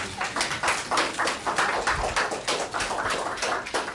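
Many still cameras clicking rapidly and irregularly, several shutters firing a second in overlapping bursts, as a pack of press photographers shoots.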